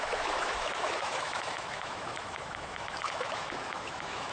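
Quick, uneven taps and clicks of a phone keypad as a number is typed in, about two dozen light ticks. They sound over a steady wash of ocean surf.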